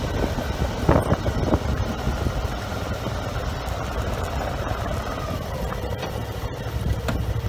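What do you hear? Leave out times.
Motorcycle with a sidecar riding along a gravel road, engine running steadily.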